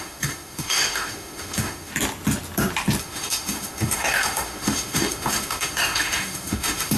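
Metal fork stirring a thick cream cheese and blueberry mixture in a glass bowl, clicking and scraping against the glass in quick irregular taps, with a few sharper knocks about a second in and near the end.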